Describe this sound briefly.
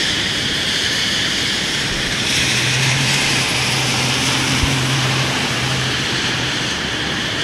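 Steady hiss of rain and traffic on a wet city street.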